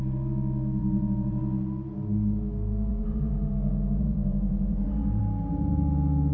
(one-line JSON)
{"title": "Höchst, Frankfurt, Germany - organ practice", "date": "2012-09-06 14:58:00", "description": "organ practice for concert on the following Sunday, after the opening of EAST meets WEST", "latitude": "50.10", "longitude": "8.54", "altitude": "107", "timezone": "Europe/Berlin"}